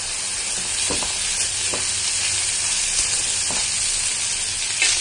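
Sliced onions, green chillies, crushed garlic and ginger sizzling steadily in hot oil in a pan as they are sautéed, stirred with a spatula that scrapes the pan a few times.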